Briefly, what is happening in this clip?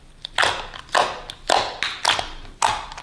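Clear glue slime squeezed and pressed under fingertips, giving a quick run of sharp clicks and pops.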